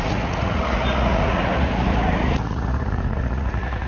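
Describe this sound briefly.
Road traffic noise: a motor vehicle running past on the road, with a steady low rumble.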